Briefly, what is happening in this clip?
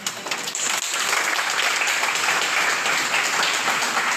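A group of people applauding.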